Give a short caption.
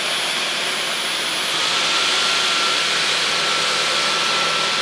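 Dyson cordless stick vacuum running: a steady rush of suction air with a high motor whine.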